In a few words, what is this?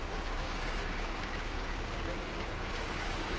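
insect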